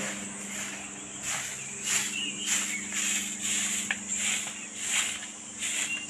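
Insects chirring in a steady high-pitched drone, with footsteps crunching over dry leaf litter and a few short bird chirps.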